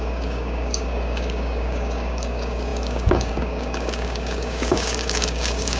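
Plastic-gloved hands rustling in a plastic seafood-boil bag of sauced clams and shrimp: a dull thump about three seconds in, a sharp click near five seconds, then crinkling plastic.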